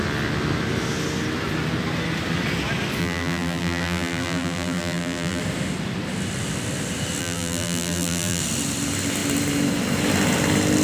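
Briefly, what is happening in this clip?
Road traffic: motorcycle and car engines passing on a city street.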